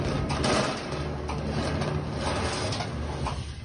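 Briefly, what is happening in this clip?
Standing seam roll-forming machine running as a metal roof panel feeds through its rollers: a steady low hum with metallic rattling and clicking.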